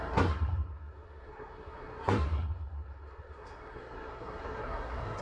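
Two gunshots on an indoor range, about two seconds apart, over the steady running of the motorized target carrier.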